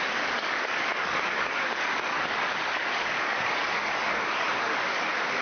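Audience applauding steadily: dense, even clapping that holds without a break.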